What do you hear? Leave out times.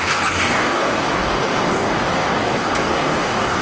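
Starter cranking the new liquid-cooled BMW R 1200 GS boxer-twin engine on a test bench.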